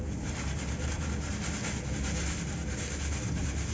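Dry cement powder and small crumbs being shaken through a round metal sieve: a steady gritty scraping of grains across the mesh, with a dull knock about three and a half seconds in.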